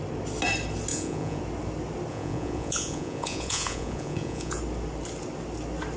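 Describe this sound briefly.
Eating goat trotter curry by hand from a glass bowl: scattered clinks and taps of fingers and bone against the glass, with wet squishing, over a steady low hum.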